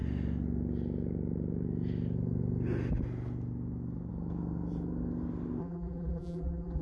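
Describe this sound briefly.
Distant road traffic, a steady engine drone that swells and fades as vehicles pass, with footsteps on a dirt trail.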